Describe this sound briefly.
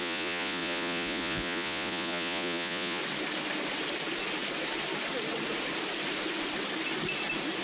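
Shallow stream water flowing steadily over a cobbled stone channel bed, an even running-water sound.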